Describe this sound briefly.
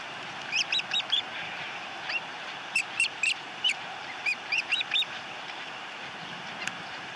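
Ospreys giving short, high chirping calls in small groups of a few at a time, over a steady background hiss.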